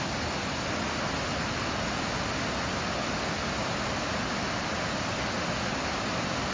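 Rushing whitewater of a rainforest creek pouring over rocks: a steady, even rush of water.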